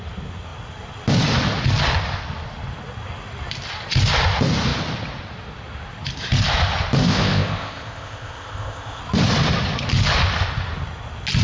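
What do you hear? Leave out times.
Aerial fireworks bursting overhead.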